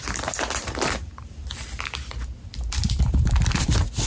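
Crinkly plastic comic book bag rustling and crackling as a comic is worked out of it, louder and busier about three seconds in.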